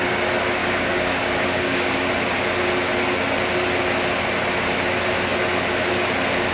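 Steady hiss with a faint, even machine hum of a few held tones underneath, unchanging throughout.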